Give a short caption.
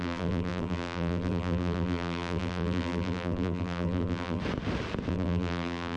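Aerial firework shells bursting in a rapid, continuous barrage, the bangs overlapping into dense crackling with no pause.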